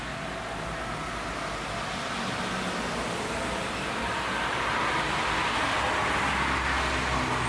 Al Quoz - Dubai - United Arab Emirates - Air Conditioned Bus Stop
Late afternoon traffic recorded inside an air-conditioned bus shelter.
Recorded using a Zoom H4
"Tracing The Chora" was a sound walk around the industrial zone of mid-Dubai.
Tracing The Chora
16 January 2016, 18:03